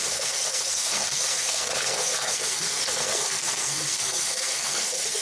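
Water running from a faucet into a partly filled sink, a steady rush with a few small clicks.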